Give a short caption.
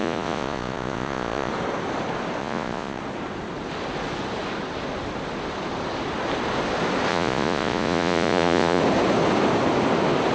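Ocean surf.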